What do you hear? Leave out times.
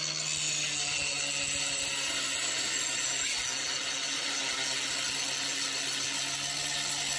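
Electric power cutter running while cutting a ceramic wall tile to shape.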